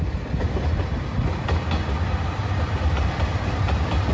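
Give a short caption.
JR Shikoku 2700 series diesel limited express passing: engine drone and wheels clacking over rail joints.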